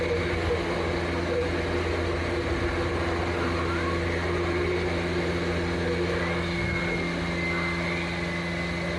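A steady low hum of room noise, with faint, indistinct sound from a television playing a videotape and a thin high tone near the end.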